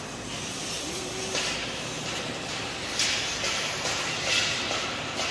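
A steady, loud rumbling noise, with a few short metallic clanks from steel shelving parts being handled and fitted together, the first about two and a half seconds in.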